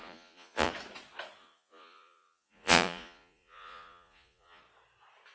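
Two loud, heavy slams about two seconds apart, each with a short ringing tail, with fainter scuffling noise between them.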